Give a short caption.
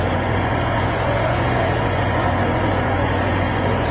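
A steady low hum under an even rushing noise from background machinery or engine noise, unchanging and with no distinct events.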